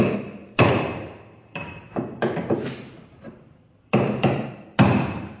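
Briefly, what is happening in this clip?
Repeated hammer blows ringing on the steel front wheel arch of a ZAZ-965 Zaporozhets, irregular strikes coming singly and in quick pairs and threes with short pauses between. The arch is being beaten back so the front tyre no longer hits it when the wheel is turned.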